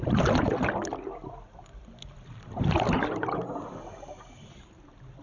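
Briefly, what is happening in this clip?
Scuba diver breathing underwater through an open-circuit regulator.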